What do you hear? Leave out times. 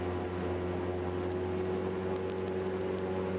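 Boat engine running steadily under way.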